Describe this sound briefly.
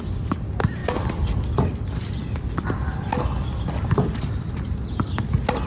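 A ball being struck back and forth in practice.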